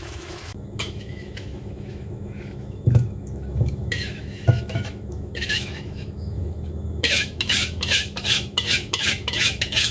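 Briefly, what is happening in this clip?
Metal spatula scraping and knocking against a wok as cooked soy-sauce chicken is scooped out.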